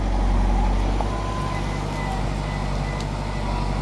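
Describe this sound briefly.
The diesel engine of a Valtra N101h forestry tractor runs steadily while it drives the crane and the Nisula 325H harvester head.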